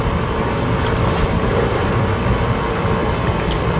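Steady low background rumble, with a few faint ticks.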